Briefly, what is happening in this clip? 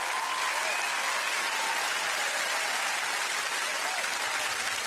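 Large studio audience applauding, with some cheering voices over the clapping.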